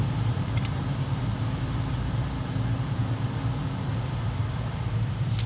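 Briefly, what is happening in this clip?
Steady low drone of a car's engine and road noise heard from inside the cabin, with a loud hiss of wet tyres and rain on the motorway.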